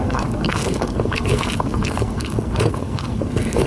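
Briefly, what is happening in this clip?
Close-up eating sounds of rice mixed with curry eaten by hand: wet chewing and many small lip smacks and mouth clicks, with fingers squishing rice on a steel plate.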